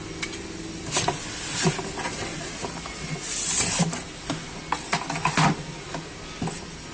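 Handling noise from a circular saw being lifted and moved inside its cardboard box: scattered knocks and scrapes of the saw's plastic and metal body against the cardboard, with a brief rustle. The loudest knock comes about five seconds in.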